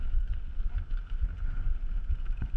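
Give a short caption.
Mountain bike descending a dirt trail, heard from a camera on the rider: a constant rumble of tyres and wind buffeting the microphone, with knocks and rattles over bumps and a steady buzz underneath.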